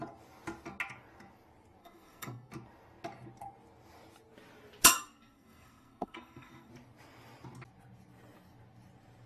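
Scattered light clicks and knocks of a small hard object against porcelain toilet ceramic, with one loud sharp knock about five seconds in.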